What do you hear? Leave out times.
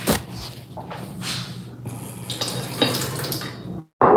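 Handling noise from a phone being moved about and set down.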